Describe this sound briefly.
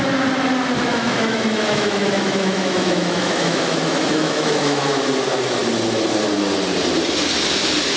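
Moscow Metro 81-717/714-type train pulling into a station.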